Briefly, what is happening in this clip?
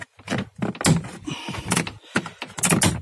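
Plastic door-handle trim with the window-switch panel on a Skoda Octavia Tour's driver door being pried up by hand and popping out of its clips: irregular clicks and knocks with a few short scraping rustles.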